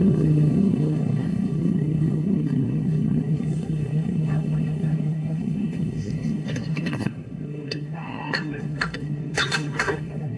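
Small petrol engine of an alkon water pump running steadily. In the second half, pipe wrenches clink on the steel drill pipe joint several times, with a short metallic rattle.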